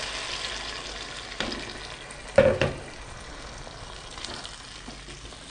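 Water poured from a plastic jug into a hot pot of fried chicken masala, the mix sizzling and hissing steadily; a knock about two and a half seconds in, then a plastic spoon stirring the liquid near the end.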